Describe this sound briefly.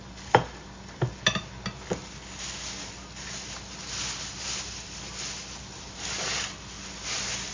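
Stir-fry sizzling in a frying pan as it is stirred, the hiss swelling and easing with each stir.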